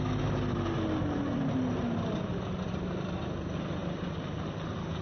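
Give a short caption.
The 82 hp FPT diesel engine of a Case SR220 skid steer loader running under load as the machine drives and turns.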